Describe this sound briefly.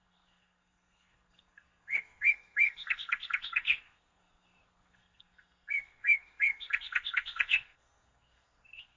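Chicken pieces frying and crackling in a pan while being stirred with a wooden spatula.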